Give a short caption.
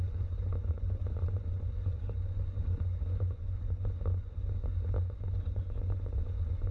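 Mountain bike rolling downhill over cobblestones, heard through a handlebar-mounted camera.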